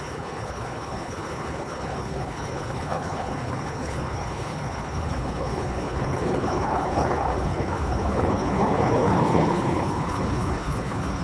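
Rumble of a passing vehicle, building slowly to its loudest about nine and a half seconds in and then easing off, with a steady faint high whine throughout.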